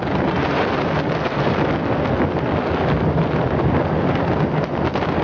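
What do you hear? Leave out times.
Steady loud rushing rumble of the Piratenbaan ride car running fast along its track, with wind buffeting the microphone.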